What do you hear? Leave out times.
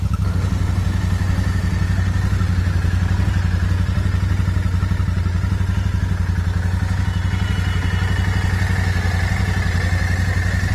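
Royal Enfield Super Meteor 650's 648 cc parallel-twin engine, started on the electric starter.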